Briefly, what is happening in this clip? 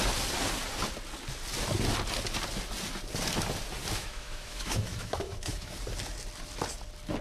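Black plastic trash bags rustling and crinkling as gloved hands rummage through them in a dumpster, with irregular sharp crackles and knocks of cardboard boxes being moved.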